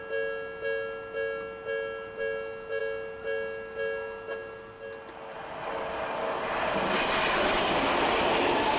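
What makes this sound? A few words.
train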